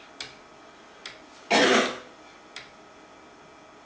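A man coughs once, loudly, a little under halfway through. Around it come three short sharp clicks from the front-panel toggle switches of a homebuilt TTL computer, flipped as its clock is single-stepped.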